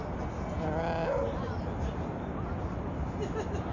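A single short cry, about half a second long, a little past a second in, over steady low background noise.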